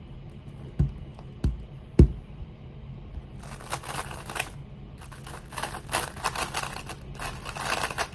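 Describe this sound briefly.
Plastic 3x3 speedcube turned at speed.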